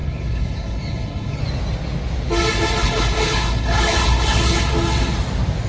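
A vehicle horn sounding two steady pitches together for nearly three seconds, starting about halfway in and briefly dipping once, over a steady low rumble of background traffic or wind.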